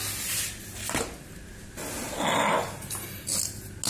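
Soft rustling handling noises, then a sharp metallic click about four seconds in as a hand picks up a motorcycle ignition stator plate beside its flywheel magnet.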